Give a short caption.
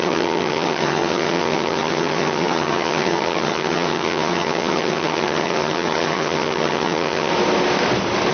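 Steady drone inside the passenger cabin of a ferry underway, the engines and ventilation running with a constant low hum and no change in pitch.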